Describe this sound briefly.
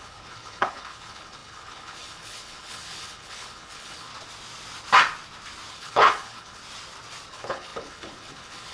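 Small paintbrush brushing paint onto a bookcase panel, with a steady patter of rain in the background. A few short knocks come through.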